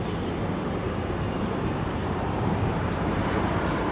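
Steady, low drone of a distant motor or traffic.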